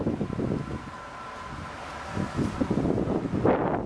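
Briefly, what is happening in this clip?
Wind buffeting the camera microphone in irregular gusts.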